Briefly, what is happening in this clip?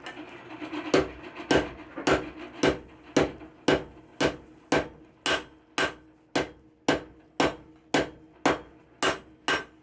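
Hand hammer striking a red-hot steel bar on an anvil, forging it down.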